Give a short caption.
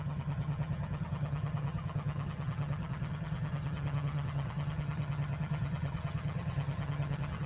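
Outrigger fishing boat's engine running steadily under way.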